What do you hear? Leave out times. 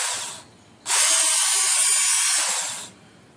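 Handheld Work Sharp electric belt sharpener grinding the edge of a steel shovel blade on its coarse belt, run in four trigger bursts: a brief one.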